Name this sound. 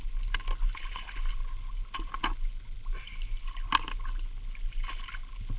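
water splashing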